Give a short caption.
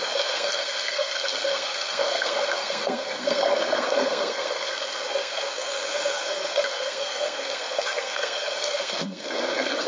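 Scuba diver breathing through a regulator, heard underwater.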